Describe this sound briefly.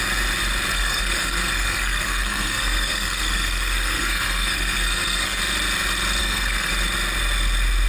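Snowblower engine running steadily in the distance.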